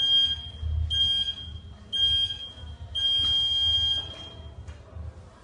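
Gym interval timer's countdown beeps: three short beeps a second apart, then a longer beep that signals the start of the workout.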